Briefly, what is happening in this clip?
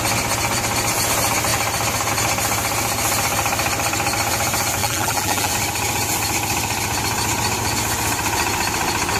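Engine-driven rice thresher running under load: a loud, steady mechanical rattle with a low hum as bundles of paddy are fed into the spinning threshing drum.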